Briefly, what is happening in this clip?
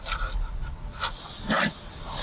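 Small screws and hardware being handled: light clicks and rubbing.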